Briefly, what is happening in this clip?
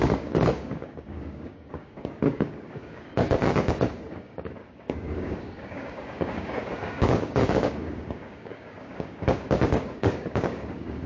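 Fireworks going off in a string of loud bangs, about ten over the span, with crackling between them.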